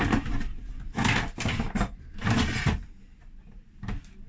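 Plastic food processor bowl and lid being fitted and locked into place: several short clattering bursts in the first three seconds, then a couple of light clicks.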